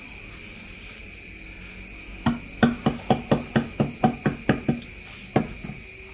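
A quick run of about ten sharp knocks, roughly four a second, beginning about two and a half seconds in, with one more a moment later, over a steady high drone of night insects.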